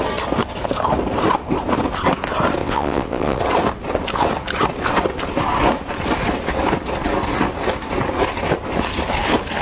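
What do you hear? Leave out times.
Two tracks of close-miked ice eating layered together: a continuous dense crackle of crunching and chewing shaved and foam ice, with the crunch of snowy ice being scooped and squeezed by hand and spoon.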